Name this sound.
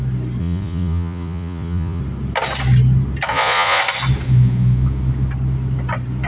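hydraulic breaker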